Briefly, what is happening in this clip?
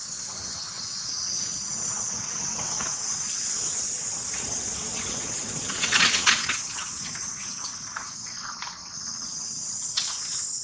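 Steady, high-pitched insect chorus. A few sharp clicks and rustles cut through it.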